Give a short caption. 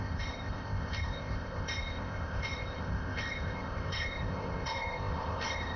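Diesel locomotives of a Norfolk Southern freight train, led by a GE AC44C6M with an EMD SD70ACE behind, rumbling closer at slow speed, the deep engine sound growing steadily louder as they pass.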